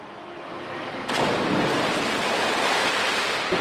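A diver drops from the diving tower into the pool with a big splash about a second in, followed by a couple of seconds of water splashing and churning as the pool settles.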